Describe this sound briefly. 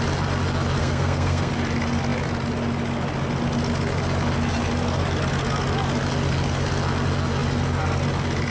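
A faint, steady low hum with a light hiss, unchanging throughout.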